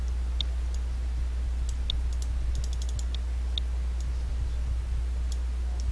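Scattered sharp clicks from a computer mouse and keyboard, a few quick ones in a row about two and a half seconds in, over a steady low electrical hum.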